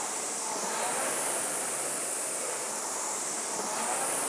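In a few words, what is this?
rowing machine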